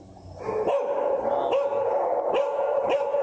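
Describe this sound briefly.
Many dogs barking in shelter kennels.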